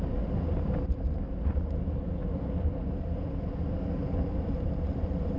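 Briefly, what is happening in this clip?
Steady rush of wind and tyre rumble from a road bike descending fast on asphalt, picked up by a handlebar-mounted action camera, with a few brief knocks.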